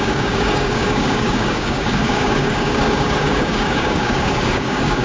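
Steady running noise inside a car's cabin: a low rumble with a steady, even hum over it.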